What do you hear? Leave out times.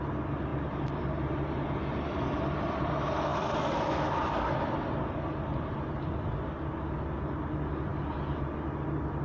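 Steady engine and tyre noise of a car driving at road speed, heard from inside the cabin.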